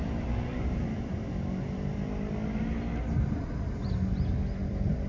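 An engine running steadily at a constant pitch over a low rumble. Two faint, short, high chirps come about two thirds of the way through.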